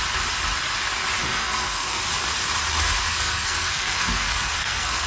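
Leftover rice and vegetables frying in oil in a pan, a steady sizzle, stirred with a spatula.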